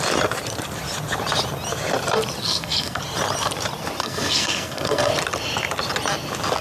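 Hand air pump being pulled out of a nylon carry bag: fabric rustling with scattered plastic clicks and knocks, the sharpest about two seconds in.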